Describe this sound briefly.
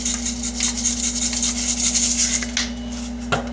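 Salt shaker, with rice grains inside, shaken over a parchment-lined pan.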